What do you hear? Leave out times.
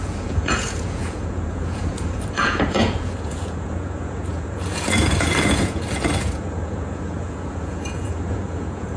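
Ceramic dishes and utensils clinking.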